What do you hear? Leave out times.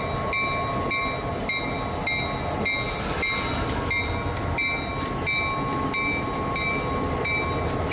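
Norfolk Southern GP38-2 freight locomotive rumbling past at slow speed, its EMD 16-645 two-stroke diesel running under load.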